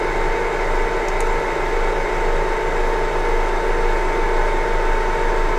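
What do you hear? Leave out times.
Metal lathe running under power, its gearing giving a steady whine with a low hum beneath, during a screw-cutting pass for a 3 mm-pitch thread. A few faint ticks come through over it.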